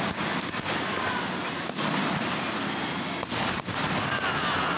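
Aerial fireworks shells bursting with several sharp bangs over a steady wash of noise.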